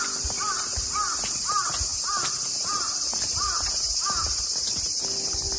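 A bird calling: a run of about seven short, evenly spaced arched calls, about one and a half a second, that stops about two-thirds of the way through, over a steady high hiss.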